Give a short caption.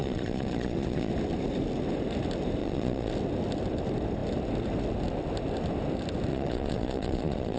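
A steady rush of wind buffeting a helmet-mounted camera's microphone on a fast downhill ski-sled ride, mixed with the sled's skis running over snow.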